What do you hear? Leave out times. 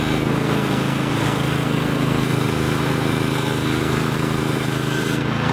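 Woodland Mills HM126 portable bandsaw mill running, its small gas engine driving the band blade through a log.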